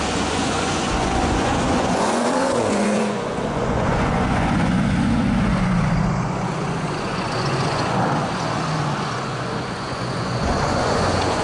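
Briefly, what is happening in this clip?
Supercar engines pulling away through city traffic in turn: a Lamborghini Huracán's V10, a Mercedes-AMG GT's V8.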